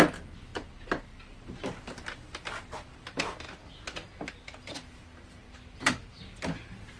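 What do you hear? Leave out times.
Plastic clicks, snaps and knocks as a car's interior door trim panel is pulled off its retaining clips and lifted away from the door.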